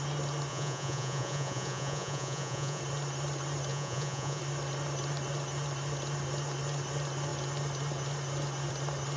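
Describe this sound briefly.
Electric stand mixer running steadily, its beater whipping a creamed butter, sugar and cream cheese batter in a stainless steel bowl, with a constant low motor hum.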